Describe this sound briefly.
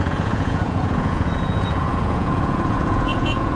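Motorcycle engine running steadily while riding, with an even low exhaust beat.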